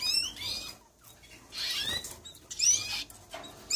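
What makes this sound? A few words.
canary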